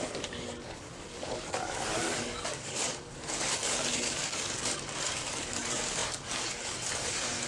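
Tissue paper crinkling and rustling as it is pulled out of a cardboard box, with the box flaps being handled.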